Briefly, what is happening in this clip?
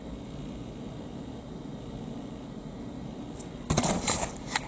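Light handling noise from a rubber hot water bottle and its plastic packaging being touched.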